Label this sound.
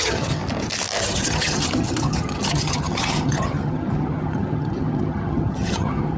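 foil wrapper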